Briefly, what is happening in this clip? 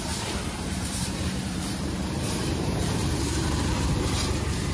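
High-pressure water jet hissing steadily as it sprays a tractor's tyres and body, with a low machine hum beneath.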